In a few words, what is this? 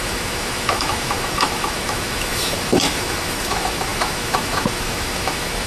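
pliers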